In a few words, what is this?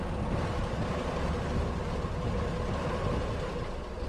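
truck engine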